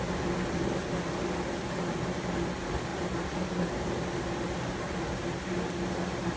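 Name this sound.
thunderstorm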